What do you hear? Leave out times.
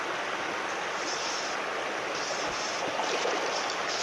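Shallow, clear stream flowing over stones: a steady rush of water.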